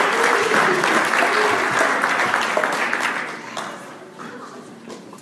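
Audience applauding a big band after its soloists are named, with a few voices in the crowd. The applause fades over a couple of seconds near the end, then the sound cuts off abruptly.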